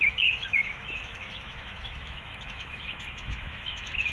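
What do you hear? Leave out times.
Birds chirping.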